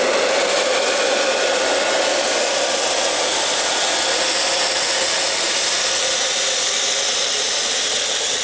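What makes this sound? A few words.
jet engine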